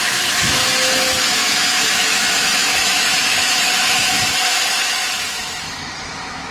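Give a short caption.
Steam locomotive's safety valves blowing off.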